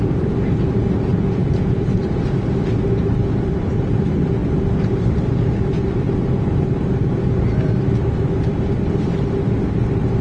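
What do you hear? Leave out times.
Steady cabin noise inside an Airbus A320 on the ground, its jet engines running at low power, with a constant mid-pitched hum over the rumble.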